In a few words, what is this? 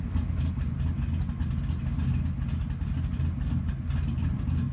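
car engine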